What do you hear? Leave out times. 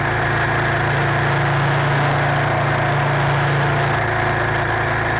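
2019 Suzuki V-Strom 650's 645 cc V-twin engine running steadily at a constant cruising speed, heard close up from a camera on the front crash bars.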